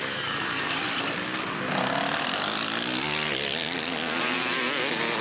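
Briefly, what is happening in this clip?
Motocross bikes racing on a dirt track, their engines revving hard, with the pitch climbing and dropping as the riders work the throttle and shift through corners. The sound cuts abruptly several times between a crowded pack of bikes and a few bikes close by.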